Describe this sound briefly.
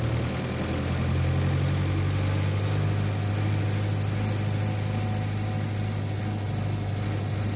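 A large machine engine running steadily at a constant speed, a low drone with no breaks.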